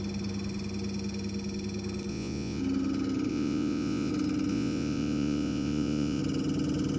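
Common-rail diesel injector test bench running: its drive motor and high-pressure fuel pump make a steady mechanical hum. About two and a half seconds in, a louder and higher hum sets in.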